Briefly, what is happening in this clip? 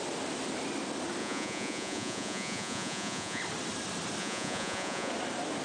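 Steady roar of a steel inverted roller coaster train (Alpengeist) running over its track overhead, with a few faint, short high cries above it.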